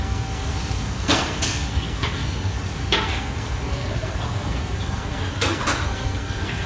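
A metal ladle clanks and scrapes against a wok several times, in clusters about one, three and five seconds in, over a steady low rumble.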